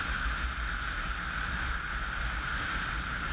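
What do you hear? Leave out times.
Motorcycle cruising steadily at highway speed: engine drone and a constant rush of wind over the bike-mounted camera, unchanging throughout.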